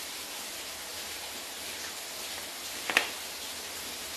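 Steady hiss of rain in the background, with one sharp click a little over three seconds in that fits the helmet's visor being flipped up.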